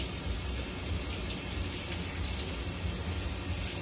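Kitchen tap running steadily into a sink, starting abruptly and shutting off near the end.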